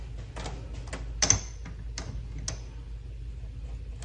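A handful of light, scattered metallic clicks and taps, one sharper than the rest about one and a half seconds in, over a faint low hum: hand adjustments being made on a mini lathe's tool post and carriage while the chuck stands still.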